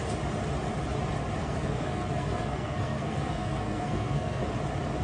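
Steady hum of a kitchen range hood fan running over the stove, with a few faint knocks of a wooden spoon stirring a thick stew in a pot.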